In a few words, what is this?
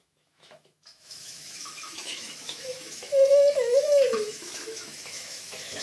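running water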